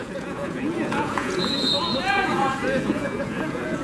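Spectators chattering, several voices talking at once, with a brief high steady tone about halfway through.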